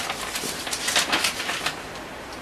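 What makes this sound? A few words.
paper envelope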